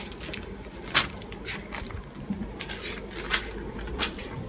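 Clear plastic motorcycle helmet visor being handled: a run of light plastic clicks and crackles, with two sharper clicks about one and three seconds in.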